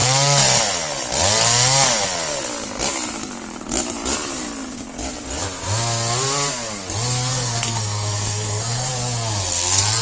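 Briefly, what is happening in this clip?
Two-stroke chainsaw cutting through a fallen tree trunk, held at steady high revs.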